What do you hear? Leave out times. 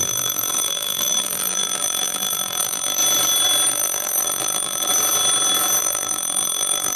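Antique Junghans alarm clock's top-mounted bell ringing steadily and loudly as the alarm runs.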